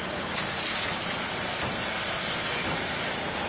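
Hydraulic rescue equipment's power unit running steadily during a car extrication, with two short knocks about one and a half and two and a half seconds in.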